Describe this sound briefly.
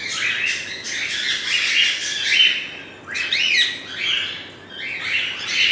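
A flock of caged cockatiels chirping and calling over one another without a break.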